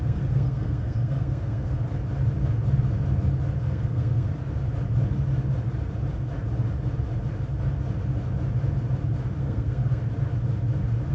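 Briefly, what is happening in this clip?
A steady low rumble and hum.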